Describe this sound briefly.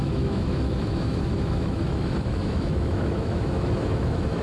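Steady low rumbling noise of a vehicle running, with no distinct events.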